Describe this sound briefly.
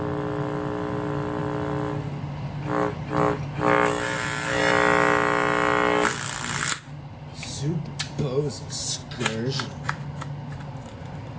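A small Bose speaker driver being blown.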